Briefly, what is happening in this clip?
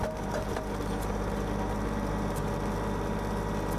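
Kubota tractor's diesel engine running steadily while the backhoe boom is worked hydraulically.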